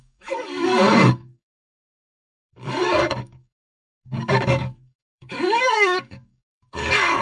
20180426 Sliding on wet glass
friction, glass, onesoundperday2018, slide, sliding, squeak, wet